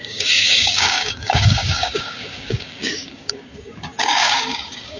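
Dry wheat grain scooped and poured from a plastic bucket onto a plastic lid: a rushing pour of grain for about two seconds with a dull plastic knock in the middle, then a second, shorter pour near the end.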